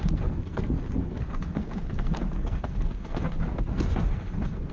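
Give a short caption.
Wind buffeting an action camera's microphone during a mountain-bike ride down a rocky trail, a loud low rumble with many sharp clicks and rattles from the bike going over stones.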